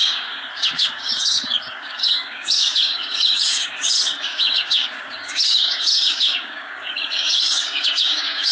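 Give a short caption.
Several birds chirping in quick, continuous series of short calls over the steady rush of water running through a shallow, rocky stream.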